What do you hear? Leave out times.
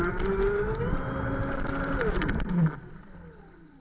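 6S LiPo-powered RC speedboat recorded from on board.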